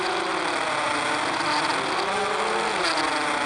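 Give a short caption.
Tilt FPV racing drone's motors and propellers whining, heard from its onboard camera.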